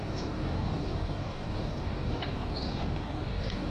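Steady low wind rumble on the microphone, with faint, short high bird chirps now and then and a couple of light clicks.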